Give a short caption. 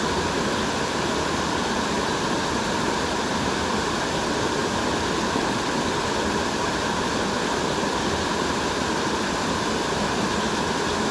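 Buderim Falls waterfall: water pouring over the falls in a steady, unbroken rush that does not change in loudness.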